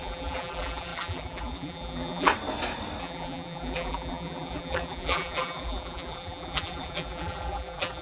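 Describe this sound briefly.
Steady machine hum of a bakery oven and its equipment, with irregular metallic clanks and scrapes as metal baking trays of bread are slid in and out of the oven and knocked about.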